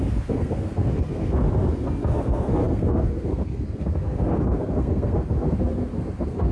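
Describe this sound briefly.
Wind buffeting the microphone in gusts, with rough surf washing against the seawall underneath.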